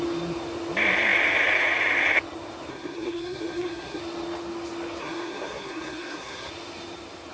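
A short burst of radio static, switching on abruptly about half a second in and cutting off about a second and a half later, over a steady low hum and faint hiss.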